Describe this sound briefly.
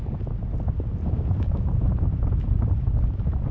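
Wind buffeting the microphone of a camera carried aloft on a parasail: a steady, loud low rumble.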